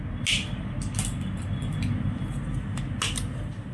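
Two sharp clicks, about half a second in and again near the end, with a few fainter ticks between: the caps of DOMS felt-tip sketch pens being snapped on and pulled off as the pens are swapped, over a faint steady room hum.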